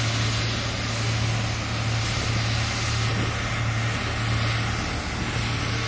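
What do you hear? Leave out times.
Asphalt-paving machinery, a tandem road roller and an asphalt paver, running their diesel engines with a steady low hum.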